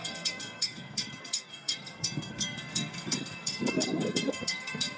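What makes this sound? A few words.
crossing bell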